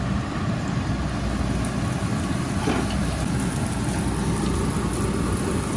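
A puri deep-frying in hot ghee, a steady sizzling and bubbling as it puffs up in the pan, over a low steady hum. A brief tap about two and a half seconds in.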